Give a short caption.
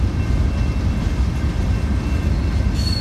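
Freight train's hopper and tank cars rolling through a grade crossing: a steady low rumble of wheels on rail, with faint steady high-pitched tones above it.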